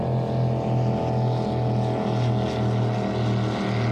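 Speedboat engine running steadily at speed, with a deep, even drone that pulses about twice a second.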